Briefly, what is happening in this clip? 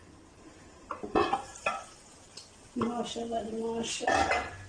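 Metal cooking-pot lid being handled and taken off the pot: a few sharp metal clanks.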